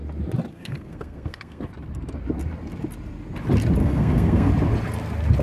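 Jeep engine pulling under load as it rock-crawls up a ledge, with scattered knocks and clicks from tyres and running gear on the rock. The engine gets much louder about two-thirds of the way through as it climbs.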